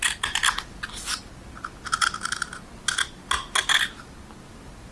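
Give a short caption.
Hook knife (spoon knife) cutting shavings out of the bowl of a wooden spoon.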